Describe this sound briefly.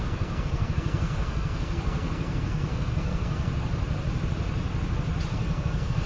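Steady low rumble heard from inside a stationary car's cabin: its idling engine, with road traffic crossing in front.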